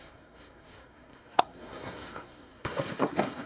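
Clear plastic bag around a life raft crinkling and rustling as it is handled, with one sharp tick about a second in and a burst of crackling over the last second.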